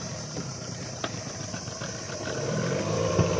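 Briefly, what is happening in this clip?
A small speedboat's engine running and revving up.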